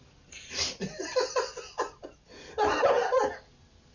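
Stifled laughter and strained throat noises from someone struggling to swallow a mouthful of food. A breathy burst and a run of short huffs come first, then a louder outburst about two and a half seconds in.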